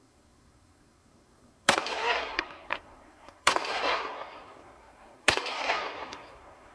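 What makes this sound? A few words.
pistol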